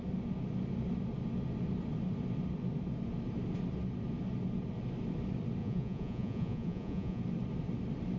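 Steady, low-pitched rush of airflow and engine noise inside the flight deck of a Boeing 767-300ER on final approach.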